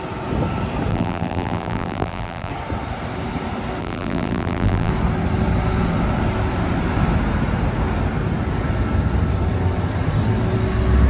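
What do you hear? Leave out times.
Road traffic on a city street: motor vehicles passing.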